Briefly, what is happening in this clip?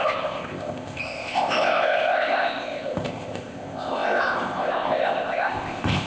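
Indoor volleyball rally in a gymnasium.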